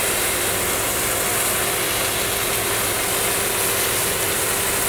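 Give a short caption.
Sugarcane harvester running steadily while cutting cane and feeding it up its elevator, with a tractor engine running alongside: a constant engine drone with a steady hum over it.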